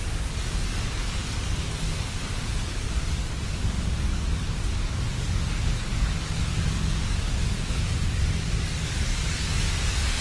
Badesee Madlow, Cottbus - wind in bush
pond in the park, no poeple around, wind in a hazelnut bush
(Sony PCM D50, Primo EM172)